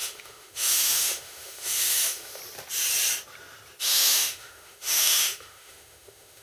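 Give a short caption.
Inflating a vinyl swim ring by mouth.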